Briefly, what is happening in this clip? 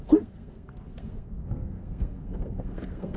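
Wind buffeting the microphone and choppy water splashing and slapping against a kayak's hull.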